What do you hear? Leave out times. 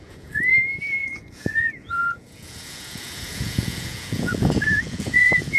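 A person whistling through pursed lips: a string of short, clear notes that step up and down.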